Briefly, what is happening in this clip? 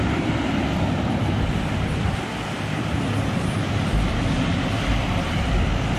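Engine and tyres of a lifted pickup truck driving slowly past on sand. The sound is a steady rumble under a loud, even noise.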